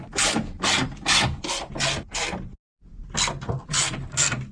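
Hand ratcheting driver backing screws out of a steel battery-case lid: short rasping ratchet strokes, about three a second, with a brief break about three seconds in.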